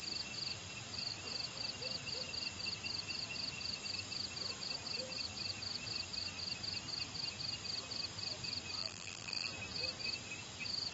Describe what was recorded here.
Sound of insects, Frogs chirping, Dog chirping, Zoom H2n MS+XY